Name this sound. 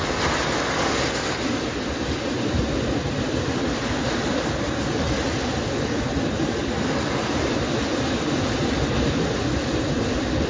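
ocean surf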